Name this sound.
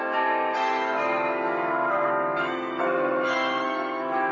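church bell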